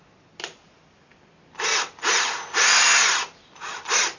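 Parkside 12 V cordless drill/driver running in five short trigger bursts, the motor and chuck spinning up and winding down each time, the third burst the longest. A single click comes about half a second in, before the first burst.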